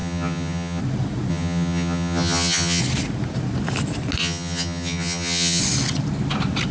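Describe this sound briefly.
Hands handling a paperboard box and its cardboard insert tray: scattered taps and clicks with short rustling scrapes of card.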